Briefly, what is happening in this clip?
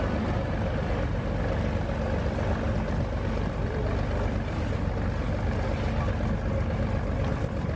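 A river launch's engine runs with a steady low drone under a wash of water noise.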